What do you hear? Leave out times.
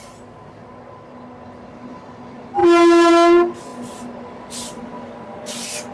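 Indian Railways WAG-9 electric locomotive hauling loaded coal wagons up a grade, its running hum building as it nears.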